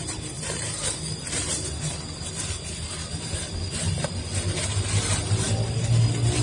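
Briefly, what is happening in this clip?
Small clear plastic bag crinkling and rustling in the hands while white powder is shaken from it into a pot of water, many small irregular crackles over a low steady hum.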